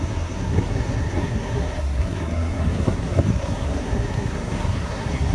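Car engine and tyre noise heard from inside the moving car's cabin: a steady low hum.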